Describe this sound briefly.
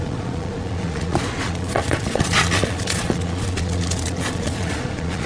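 Clear plastic cover film on a diamond painting canvas crinkling as the canvas is handled and flattened.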